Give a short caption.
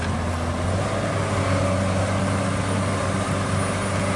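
Komatsu PC200 hydraulic excavator's diesel engine running steadily, its note stepping up and down as the hydraulics take load.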